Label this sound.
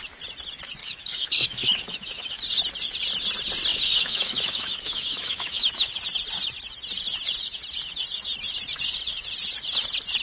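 chicks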